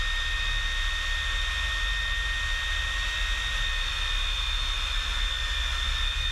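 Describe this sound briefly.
North American F-100 Super Sabre's J57 turbojet running steadily, a loud low rumble under a high turbine whine.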